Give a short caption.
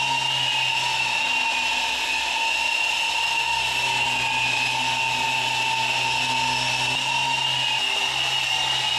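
Small electric motors and coaxial rotors of a homemade RC helicopter whining steadily in flight, the pitch sagging briefly a few times.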